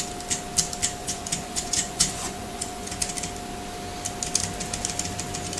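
Scissor-switch keys of a Perixx Peripad-202 numeric keypad tapped in quick runs of soft clicks, with a short pause around the middle and a fast flurry of presses in the second half.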